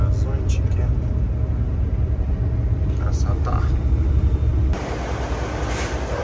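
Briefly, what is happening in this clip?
Cab-interior sound of a Kenworth W900L heavy-haul tractor's diesel engine and drivetrain while driving: a loud, steady low rumble.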